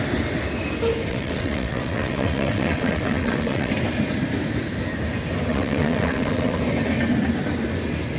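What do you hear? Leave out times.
Norfolk Southern freight locomotive sounding its air horn in a series of blasts as it approaches.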